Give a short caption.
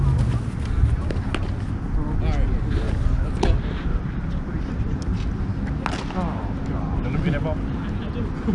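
Baseballs popping into leather gloves.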